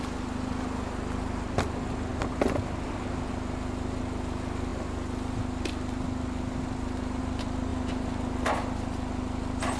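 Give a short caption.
Subaru Impreza WRX STI 2.0 hatchback's turbocharged flat-four boxer engine idling, heard at the exhaust tips.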